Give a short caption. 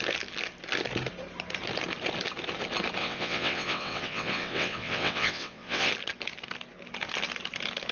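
Plastic snack bag crinkling as it is shaken, with small crunchy snack pieces tumbling into a bowl in a dense, continuous run of small clicks and rattles.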